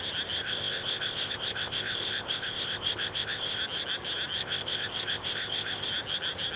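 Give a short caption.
A dense chorus of many frogs calling from a flooded rice paddy, a continuous mass of fast, pulsed croaks without let-up.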